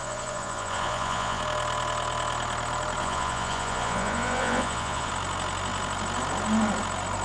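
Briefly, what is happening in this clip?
A tractor engine running steadily, the sound of a model tractor towing a loaded trailer.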